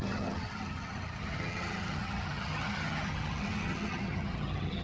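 A car engine revving, its pitch rising and falling again and again, roughly once a second.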